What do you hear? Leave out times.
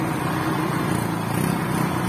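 Motorcycle engine running steadily at travelling speed on a dirt track, heard from on board the bike.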